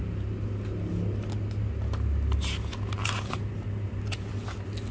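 Sheets of drawing paper being handled and shuffled: short rustles and light clicks, the loudest rustles about two and a half and three seconds in, over a steady low hum.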